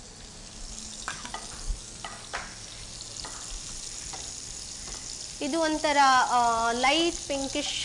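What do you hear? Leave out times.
Sliced onions and curry leaves sizzling steadily in hot oil in a nonstick frying pan, with a spatula stirring and scraping them.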